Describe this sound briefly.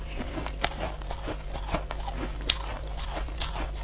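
Crushed ice being bitten and chewed in the mouth.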